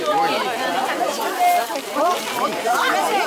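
Several people talking over one another at once: busy, overlapping chatter with no clear words.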